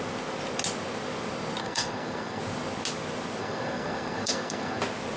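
A few sharp little clicks from a homemade PIC-microcontroller timer board as its DIP switches are set with tweezers and its push button is pressed to start the timer. The loudest click comes about four seconds in, followed by two faint ones.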